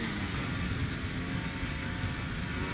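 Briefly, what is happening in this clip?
Ski-Doo Rev snowmobile engine running under way.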